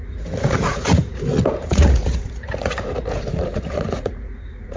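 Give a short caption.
Cardboard shipping box being opened by hand: tearing, scraping and rustling of cardboard flaps and plastic packaging, with a few knocks as the box is handled.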